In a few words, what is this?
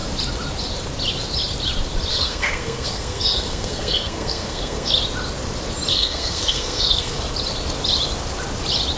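birds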